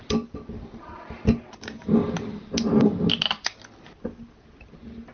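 A wine bottle and a waiter's-friend corkscrew being handled as the corkscrew is opened: a run of sharp clicks, knocks and scrapes, busiest in the middle, then quieter fiddling near the end.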